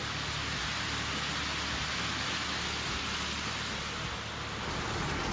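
Heavy downpour: a steady, loud hiss of rain.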